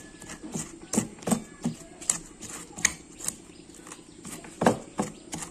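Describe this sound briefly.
A small green eggplant used as a pestle, pounding and grinding green chillies with coarse salt in a metal bowl.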